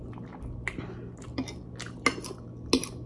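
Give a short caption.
Metal fork clinking and scraping against a plate while picking up spaghetti: a series of short, sharp clinks at uneven intervals.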